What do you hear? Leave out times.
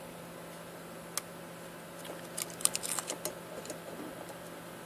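Light clicks and taps of a small stripboard circuit board being handled and turned over by hand.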